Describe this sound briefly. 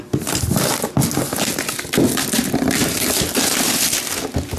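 Clear plastic shrink wrap being torn and crumpled off a cardboard box.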